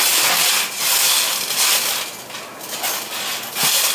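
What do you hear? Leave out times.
Scuffling and rustling of bodies grappling on a trampoline mat.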